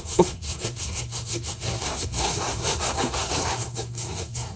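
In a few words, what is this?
scraping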